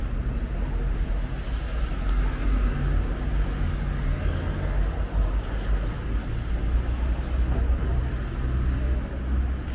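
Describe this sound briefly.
Street traffic: motor vehicles running along the road, a steady low rumble with engine hum that swells and fades.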